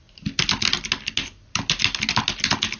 Sound effects > Objects / House appliances
Keyboard typing 01
I typed on my Logitech MK370 keyboard at my desk. Desk is made from pressed wood with plastic cover on top. - Quality: bit of reverb from the lack of sound-proofing.